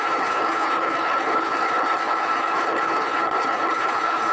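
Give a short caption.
21-gallon Central Pneumatic air compressor running steadily, pumping up its tank as pressure climbs past 100 psi toward the newly raised pressure-switch cut-out of about 115 psi.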